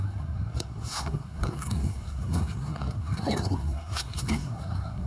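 Scattered crackles, clicks and scrapes of movement over dry leaf litter, over a steady low rumble.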